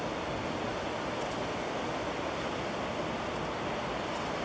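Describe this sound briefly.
Steady, even wash of city traffic noise.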